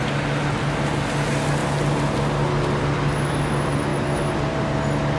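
A steady machine hum with a few fainter higher tones over a constant hiss, unchanging throughout.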